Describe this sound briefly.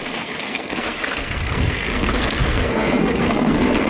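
Specialized mountain bike rolling along a rocky dirt singletrack.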